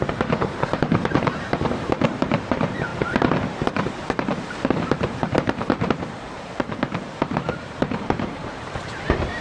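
Starmine finale of aerial firework shells bursting in rapid succession, many sharp bangs overlapping one after another. The barrage eases for a moment about three-quarters of the way through, then picks up again.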